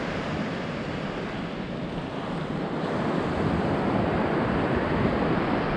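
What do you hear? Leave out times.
Ocean surf breaking and washing up a sandy beach: a steady rushing noise that slowly swells and eases, with wind buffeting the microphone.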